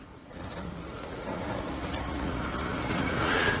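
Castor wheels of a DTP04 side-shift drum depalletizer rolling across a concrete floor as it is manoeuvred with a full drum of water, a rumbling noise that builds toward the end.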